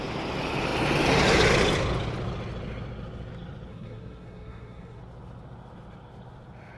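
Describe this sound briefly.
Road traffic passing close on an open highway.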